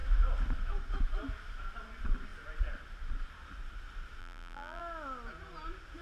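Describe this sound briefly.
Heavy rumble and knocking of handling on a body-worn camera during a rappel down a wet slot canyon, over a steady rush of running water.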